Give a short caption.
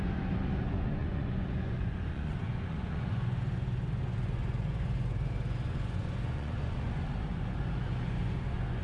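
MAN Lion's City GL articulated bus's engine running under load, its note rising and shifting.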